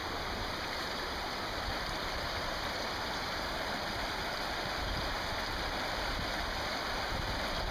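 Shallow, rocky river running steadily over stones, a continuous rushing and gurgling of the current, with a few louder low bumps near the end.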